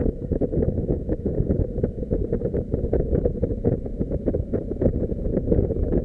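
Wind rushing and buffeting against a motorcycle-mounted camera's microphone, over the steady low running of the motorcycle's engine at road speed.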